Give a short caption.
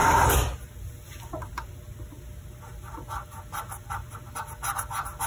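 Screw-drive garage door opener motor running with a steady hum.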